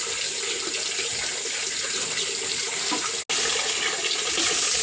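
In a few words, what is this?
rice grains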